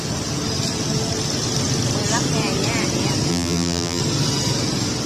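Steady background street noise: a low traffic rumble under a constant hiss, with faint voices about two and a half seconds in.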